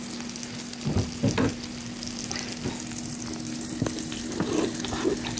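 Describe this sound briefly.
Egg-battered meat loaf slices and bell pepper rings sizzling in hot oil in a frying pan, over a steady low hum. A metal spatula taps and scrapes against the pan now and then.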